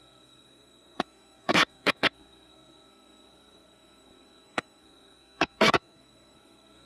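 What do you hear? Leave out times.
Aircraft intercom feed, near silent with a faint steady high whine.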